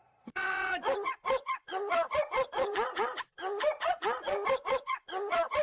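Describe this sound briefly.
Wolf-howl ringtone: one long howl falling in pitch, trailing off into a few short wavering rises. A brief buzzy blip follows.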